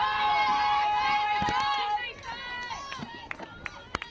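Several high-pitched voices yelling at once, one long shout held for about two seconds, then trailing off into scattered shorter calls and a few sharp clicks.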